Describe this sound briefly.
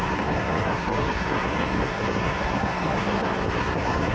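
Outboard motors running steadily at cruising speed, with wind rushing over the microphone.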